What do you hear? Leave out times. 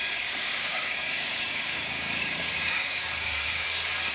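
Roidmi F8 Storm FX cordless stick vacuum cleaner running steadily: a rush of suction air with a steady high whine as its floor brush head is drawn over a rubber car floor mat.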